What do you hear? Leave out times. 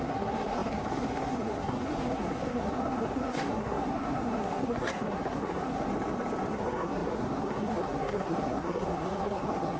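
BR Class 25 diesel-electric locomotive's six-cylinder Sulzer engine idling, a loud, steady drone that holds unchanged throughout.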